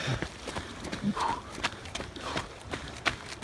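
Footsteps on hard ground, a quick series of about four steps a second.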